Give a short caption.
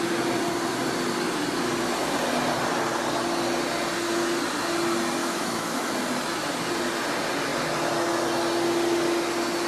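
Hoover Legacy WidePath upright vacuum cleaner, a direct-air design, running steadily while it is pushed back and forth over carpet: a constant motor whine over a broad even rush of air and beater brush.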